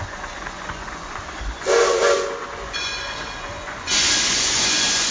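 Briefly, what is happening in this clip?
Model trains running on a layout, their wheels rumbling and clicking over the track.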